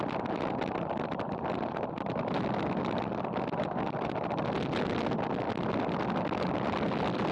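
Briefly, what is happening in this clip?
Steady wind rush and buffeting on a bike-mounted Garmin VIRB action camera's microphone, with road-bike tyre noise on asphalt, during a fast descent.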